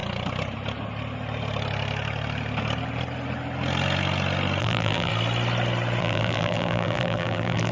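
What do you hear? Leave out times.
Small electric motor of a model tractor running steadily, driving a miniature water pump through a jointed shaft, with a low hum under a hiss.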